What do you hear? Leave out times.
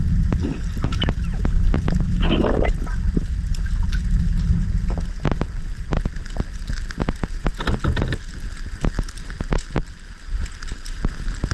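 Underwater ambience picked up by a camera during a dive: irregular sharp clicks and crackles throughout.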